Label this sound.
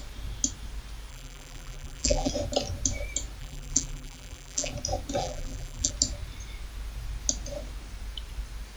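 computer mouse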